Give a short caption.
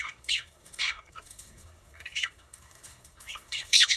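A small flock of budgerigars chattering and squawking in short bursts of calls with pauses between. A few louder flutters of wings sound close by.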